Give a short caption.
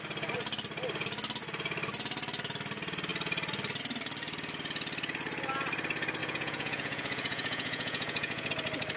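Kubota ER65 single-cylinder horizontal diesel engine running steadily with a fast, even exhaust beat.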